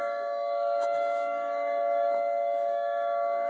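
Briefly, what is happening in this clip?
Outdoor civil defense sirens sounding the tsunami warning: a steady, chord-like tone of several pitches held level, neither rising nor falling, with small swells in loudness.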